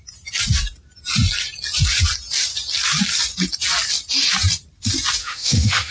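Footsteps crunching through dry fallen leaves, irregular and about two a second, each a low thud with a short crackle. The recording has been heavily noise-reduced.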